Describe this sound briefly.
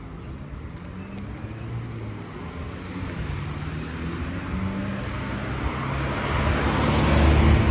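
Road traffic passing close by.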